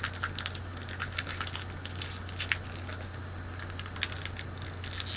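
Foil wrapper of a Pokémon trading card booster pack crinkling in short, irregular crackles as it is handled and opened, over a steady low electrical hum.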